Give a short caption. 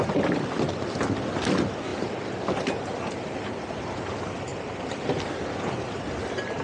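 Center-console towboat underway in choppy water: a steady rush of wind and water.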